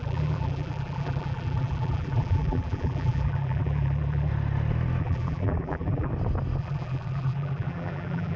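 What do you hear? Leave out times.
Triumph Trident 660's three-cylinder engine heard from the rider's seat.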